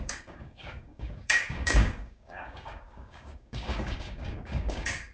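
Darts striking a dartboard: a series of sharp knocks and thuds, the loudest two close together about one and a half seconds in.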